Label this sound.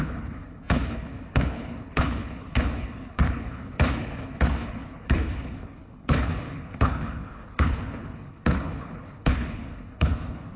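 basketball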